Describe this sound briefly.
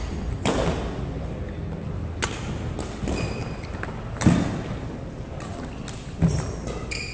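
Badminton play on a wooden sports-hall floor: sharp racket strikes on the shuttlecock at irregular intervals, mixed with short high-pitched squeaks of court shoes on the boards.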